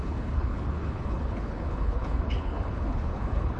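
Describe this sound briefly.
Street ambience of road traffic: a steady rumble of passing vehicles.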